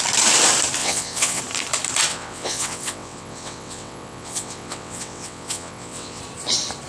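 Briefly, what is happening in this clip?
Wrapping paper crinkling and tearing in a toddler's hands as she unwraps a present, in irregular rustling bursts.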